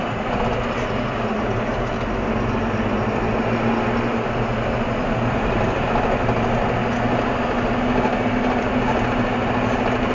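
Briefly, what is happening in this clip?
John Deere 7530 Premium tractor's six-cylinder diesel running steadily at road speed, heard from inside the cab.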